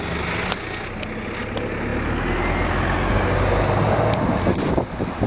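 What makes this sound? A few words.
bus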